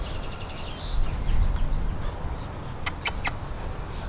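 Outdoor ambience with a low wind rumble; a small bird gives a brief rapid chirping trill near the start, and two sharp clicks come about three seconds in.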